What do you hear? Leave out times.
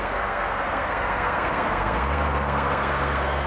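Road traffic: vehicles passing close by one after another, their tyre noise swelling and fading.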